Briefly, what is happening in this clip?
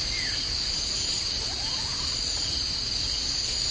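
Red junglefowl clucking.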